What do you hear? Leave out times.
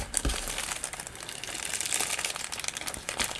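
Clear plastic packaging of a rolled diamond painting kit crinkling as it is handled.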